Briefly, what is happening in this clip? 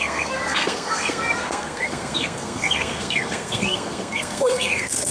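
Small birds chirping in short, quick calls again and again.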